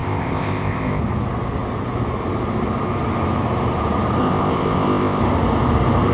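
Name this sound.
freight train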